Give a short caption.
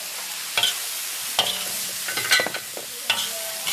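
Metal ladle scraping and clanking against a steel wok as shredded vegetables and ham are stir-fried over a steady sizzle.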